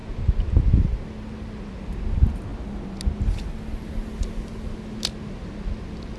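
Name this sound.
ambient noise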